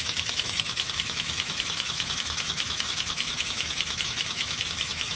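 Goat milking machine pulsators clicking in a rapid, even rattle, like a machine gun, over a steady hiss.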